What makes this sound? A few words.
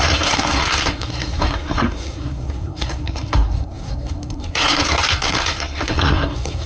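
shuffling cards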